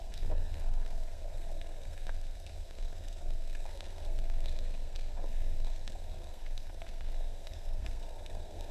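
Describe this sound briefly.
Underwater ambience heard through a submerged camera: a steady low rumble of water moving against the housing, with scattered fine crackling clicks throughout.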